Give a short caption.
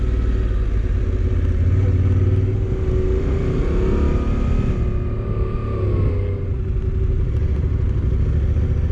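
Motorcycle engine heard from on the bike while riding, the revs rising and falling again and again through gear changes and slowing down, over a steady low rumble.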